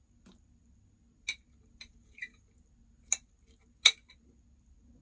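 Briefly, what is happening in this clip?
Spoon and fork clinking and scraping against a plate while eating, in scattered sharp clicks.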